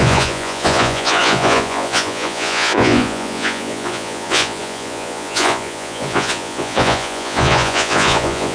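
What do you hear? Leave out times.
Knocks and clicks of handling against a wooden wall.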